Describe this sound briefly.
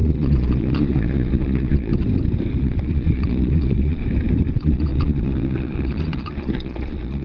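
Riding a mountain bike down a rough forest trail: steady wind buffeting and rumble on the microphone, with scattered clicks and knocks as the bike goes over bumps.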